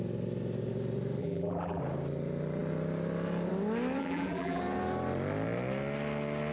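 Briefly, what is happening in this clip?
Motorcycle engine and exhaust under way.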